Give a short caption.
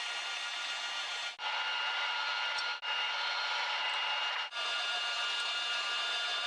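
Woodworking machines running steadily with a motor whir and sanding and cutting noise.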